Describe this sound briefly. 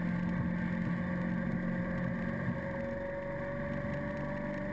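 Race car engine running hard, heard from inside the stripped, roll-caged cabin, with wind and road noise.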